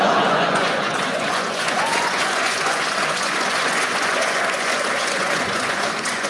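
Theatre audience applauding, breaking out all at once and dying away near the end.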